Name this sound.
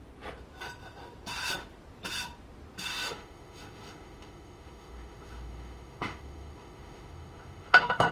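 metal cover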